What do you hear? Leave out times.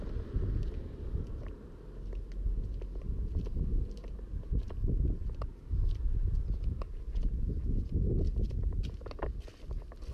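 Low wind rumble on the camera microphone, with occasional knocks and bumps from the camera being handled.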